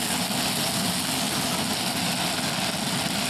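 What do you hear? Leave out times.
Kovea Camp-1 gas burner running at full flame under a wok of sizzling stir-fry, a loud steady rushing noise.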